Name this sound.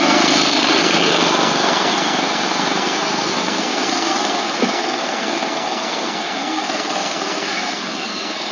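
vehicle engine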